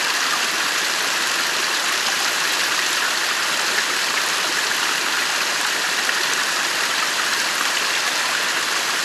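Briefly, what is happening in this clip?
A small stream of water running steadily over a log and rocks close by, a constant trickling flow.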